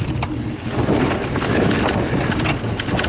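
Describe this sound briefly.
A cyclocross bike ridden hard over bumpy grass, heard from a camera on its handlebars: a steady rush of wind on the microphone and knobby tyres on turf, with frequent clicks and rattles from the bike over the bumps.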